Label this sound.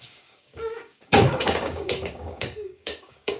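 basketball hoop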